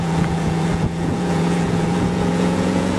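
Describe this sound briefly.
Motorboat engine running steadily at towing speed, over the rush of wind and the boat's wake.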